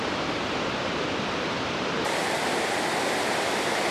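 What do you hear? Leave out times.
Barachukki Falls on the Kaveri river in high monsoon flow: a steady, loud rush of falling water.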